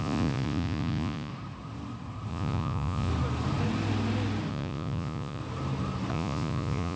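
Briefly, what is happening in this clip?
Monster truck engine running and revving up and down several times.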